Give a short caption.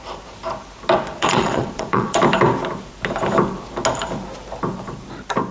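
Handling noises of small tools.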